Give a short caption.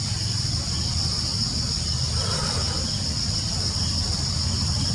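Steady high-pitched insect chorus, with a faint evenly pulsing insect note beneath it, over a low rumble.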